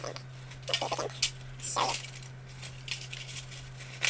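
Paper packet crinkling and rustling in short, irregular bursts as dried Spanish moss is pulled out of it over a foil tin.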